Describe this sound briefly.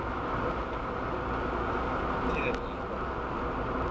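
Steady road noise inside a moving car's cabin: engine and tyre rumble.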